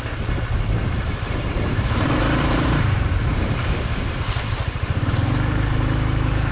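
Motorbike engine running while riding, with wind rumbling on the microphone.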